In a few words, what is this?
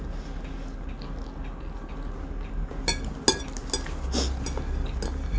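chopsticks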